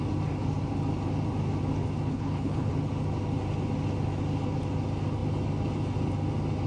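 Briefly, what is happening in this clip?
A steady low hum, even throughout.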